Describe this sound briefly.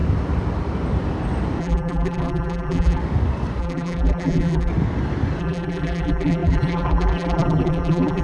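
Road traffic at a city intersection: cars and motor scooters passing in a steady hum of engines and tyres.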